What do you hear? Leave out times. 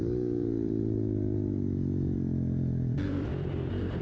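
Four-stroke dirt bike engine revving on a motocross track, its pitch rising and falling over and over with throttle and gear changes.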